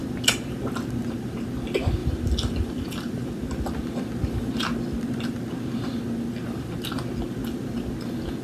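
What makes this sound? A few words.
chewing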